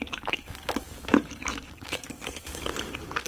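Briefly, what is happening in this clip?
Close-miked eating sounds of Korean rice cakes (tteok) and sweets: repeated bites and chewing.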